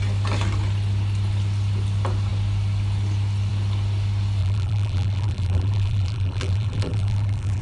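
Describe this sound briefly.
Bang-bang hantak dough pieces sizzling as they deep-fry in a pot of hot oil, with a slotted spatula clicking against the pot a few times as they are stirred. A steady low hum runs underneath throughout.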